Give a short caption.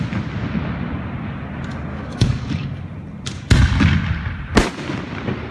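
Aerial firework shells bursting overhead: about six sharp bangs spaced irregularly, the first two close together.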